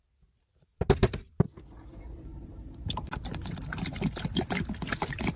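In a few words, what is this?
pouring water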